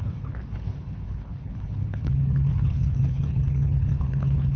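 Car engine running with a deep, steady low rumble that gets louder about two seconds in, as the car comes close.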